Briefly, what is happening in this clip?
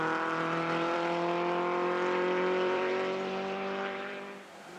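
Renault Clio rally car's engine pulling hard at full throttle. Its note climbs steadily through each gear and drops back at every shift, over and over.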